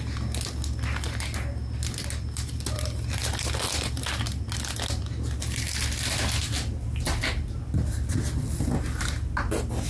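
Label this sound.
packaging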